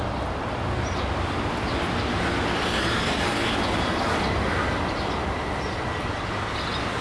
next to the high-speed road, Traffic sound, The sound of birds
Zoom H2n MS+XY
Changhua County, Taiwan